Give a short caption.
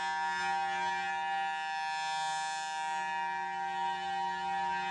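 Federal Signal Thunderbolt 1000T rotating outdoor warning siren sounding the alert signal: one steady, unbroken tone at a fixed pitch.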